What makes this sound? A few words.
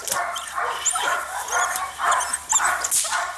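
dog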